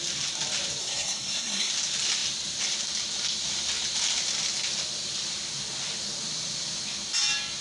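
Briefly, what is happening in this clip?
Gas stove burner hissing under a steel pot of water heating toward the boil, with a faint crackle.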